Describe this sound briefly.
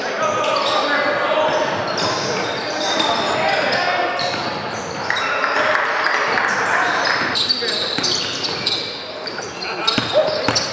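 A basketball dribbled on a hardwood gym floor, with players' and spectators' voices echoing around a large gym.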